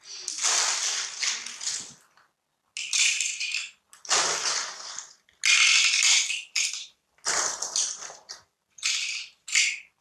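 Crinkling and crunching from a plastic bag of crisp snack chips being handled and the chips being broken and eaten, in about ten short irregular bursts.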